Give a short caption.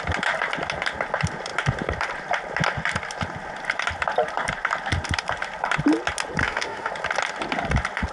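Underwater crackle of a harbour floor.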